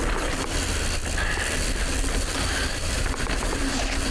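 Wind rumbling over a helmet-mounted microphone as a mountain bike rolls fast down a dry dirt trail, with tyre hiss on the dirt and short rattling clicks from the bike and loose stones, more of them in the second half.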